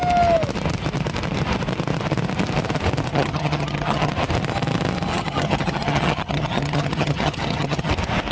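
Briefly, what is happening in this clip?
Aerial fireworks display going off without pause: a dense, continuous mix of booming shell bursts and rapid crackling.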